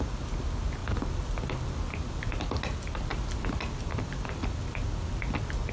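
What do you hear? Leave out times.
American Cocker Spaniel chewing a toy bone.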